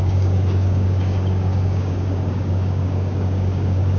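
Steady, loud engine drone of a small plane in flight, heard inside the cabin, with one strong low hum that holds the same pitch throughout.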